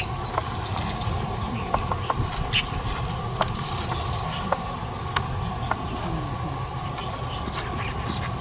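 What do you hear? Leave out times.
Small birds chirping outdoors.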